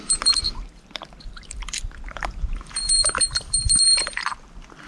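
A small metal bell tinkling in two short spells, the second longer, among light clicks and handling noises.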